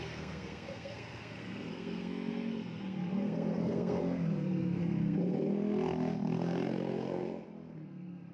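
Motorcycle engine running close by, its pitch rising and falling as it revs. It grows louder through the middle and stops abruptly near the end.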